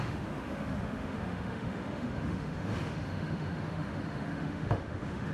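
Textile screen-printing machine running with a steady mechanical rumble as the printed fabric feeds through, with three short clanks, the loudest near the end.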